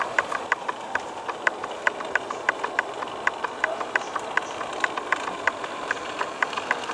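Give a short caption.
Model train running on the layout's track.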